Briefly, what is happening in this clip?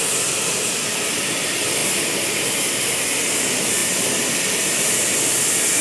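Oxy-fuel cutting torches on a CNC gantry flame-cutting machine hissing steadily as they cut through steel plate.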